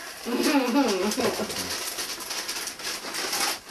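Indistinct voices in a small room. A short murmured, wavering phrase comes about half a second in, then lower background chatter.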